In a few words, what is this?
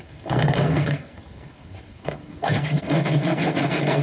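power tool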